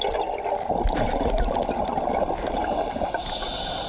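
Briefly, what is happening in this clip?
Scuba breathing through a regulator underwater.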